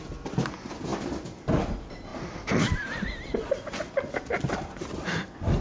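A boxer dog's paws thumping and scrambling as it runs across carpet and jumps onto furniture, with loud thumps about one and a half and two and a half seconds in and again near the end. A short high wavering whine comes after the second thump.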